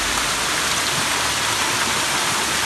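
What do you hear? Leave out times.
Water pouring and splashing down the stepped basins of a stone grotto fountain.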